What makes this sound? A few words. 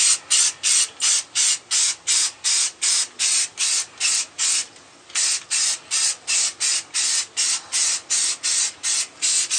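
paint spray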